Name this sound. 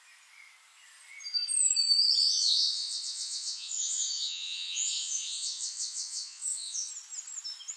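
birds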